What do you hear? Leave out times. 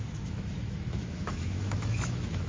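Muay Thai sparring in boxing gloves.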